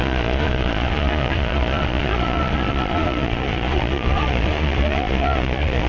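Steady, loud roar of Niagara Falls' falling water, with faint voices of people mixed in.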